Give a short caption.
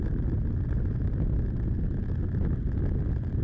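Motorcycle running along at road speed, its engine mixed with wind rushing over the bike-mounted camera's microphone: a steady low rumble that slowly grows louder.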